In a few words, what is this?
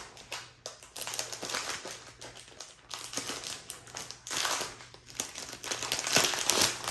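plastic packaging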